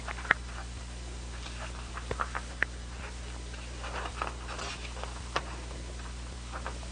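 Pages of a paper lyric booklet being turned and handled: soft paper rustles and short page flicks, the sharpest just after the start.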